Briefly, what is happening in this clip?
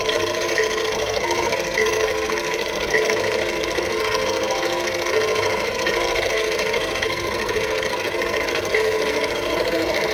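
Rexon electric scroll saw running, its blade moving rapidly up and down as it cuts through a thin wooden plate with a steady, fast, even buzz.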